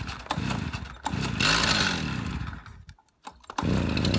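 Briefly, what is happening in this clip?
Stihl TS350 cut-off saw's two-stroke engine being pull-started from cold.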